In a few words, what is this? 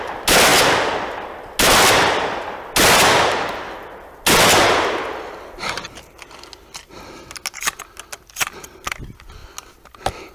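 shotgun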